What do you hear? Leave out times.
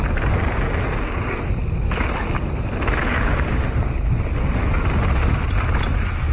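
Mountain bike rolling fast down a loose gravel trail: tyres rumbling and rattling over stones, with heavy wind noise on the microphone.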